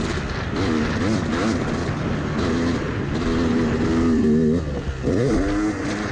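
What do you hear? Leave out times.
Yamaha YZ250X two-stroke dirt bike engine, revved hard and backed off over and over.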